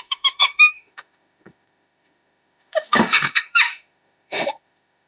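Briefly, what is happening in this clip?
A woman laughing. Squeaky giggles come first.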